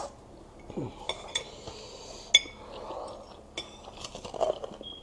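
Metal cutlery clinking against ceramic plates while eating: several sharp, ringing clinks, the loudest about two and a half seconds in.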